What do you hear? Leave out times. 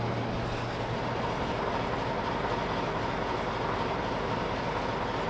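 The diesel engine of a 1954 Caterpillar No. 6 track shovel idling steadily.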